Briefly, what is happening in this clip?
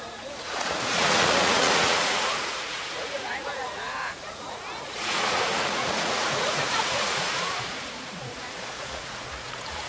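Small waves breaking on a sandy beach and washing up the shore.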